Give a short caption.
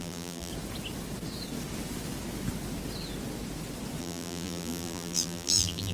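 Fantails calling.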